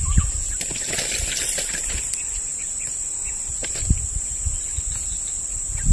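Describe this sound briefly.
Outdoor rural ambience: a steady high-pitched insect drone.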